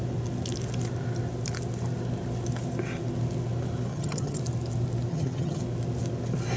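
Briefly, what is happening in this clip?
Soft squishing and small tapping noises of hands pressing and stretching raw crescent-roll dough over a filled casserole dish, over a steady low hum.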